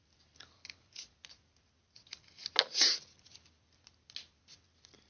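Small strip of paper being folded and creased by hand: scattered soft rustles and crackles, the loudest about two and a half seconds in.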